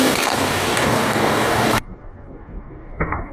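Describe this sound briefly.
Car tyre rolling over and crushing brittle toys: crunching and cracking of hard pieces under the wheel.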